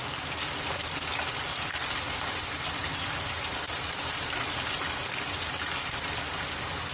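Small whole goby fish frying in oil in a nonstick pan: a steady sizzle with scattered crackling pops.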